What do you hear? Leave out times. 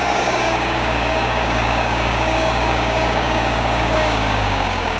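Diesel engine of heavy earthmoving machinery running steadily.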